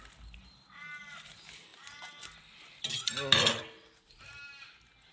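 A bird calls over and over in short, drawn-out cries, about one a second. A little after halfway comes a louder scraping clatter of a filleting knife working through a large fish.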